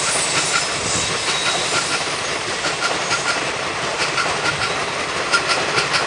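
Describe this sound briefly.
Express train of passenger coaches behind a WAP-7 electric locomotive running past at speed, its wheels clattering over rail joints in a steady repeating rhythm.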